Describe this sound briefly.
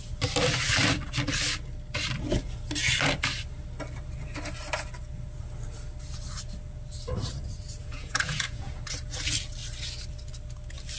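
Folded paper rustling and scraping in irregular bursts as 3D origami paper units are handled and slid across a tabletop, with a couple of sharper clicks.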